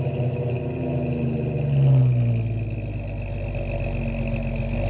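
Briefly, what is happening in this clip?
Exhaust of a 1997 Jeep Cherokee's 4.0-litre inline-six, heard at the tailpipe with no catalytic converter fitted. The engine catches just as it starts and settles into a steady idle.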